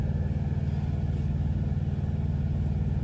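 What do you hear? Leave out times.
A truck's engine idling: a steady low rumble heard inside the cab.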